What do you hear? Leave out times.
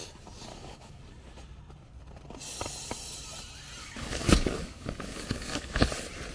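Rustling and crinkling of nylon sleeping gear (pump sack, inflatable sleeping pad and pillow, bivy bag) being handled, with a few sharp knocks.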